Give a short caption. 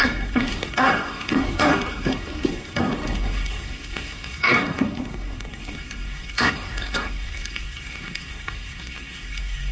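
A plastic spoon scraping and knocking around an enamel pot as sliced onion and corn kernels are stirred, some strokes making the pot ring briefly, over a steady sizzle of frying on low heat.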